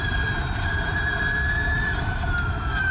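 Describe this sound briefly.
Formula E Gen2 race car's electric drivetrain whining at speed: a high, multi-tone whine whose pitch falls and rises with the car's speed, over a steady low rumble of road and wind.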